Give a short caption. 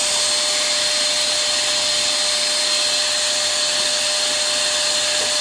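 Maxhealth handheld vacuum cleaner running steadily, its rear exhaust blowing hot air onto the washed filter to dry it. A constant motor hum with an even hiss of air.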